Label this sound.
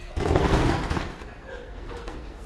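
climbing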